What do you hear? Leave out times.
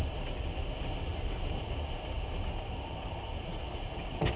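Passenger train running along the track: a steady low rumble of the moving carriage, with a few sharp knocks scattered through it.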